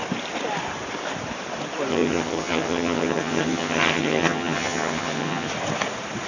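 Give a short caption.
Steady wind buffeting the microphone over choppy, wind-whipped lake water.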